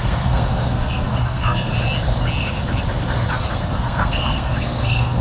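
Outdoor ambience: a steady low hum under faint insect chirps that come and go, with huskies panting close by.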